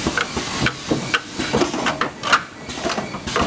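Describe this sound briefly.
Radiator circumferential seam welding machine running.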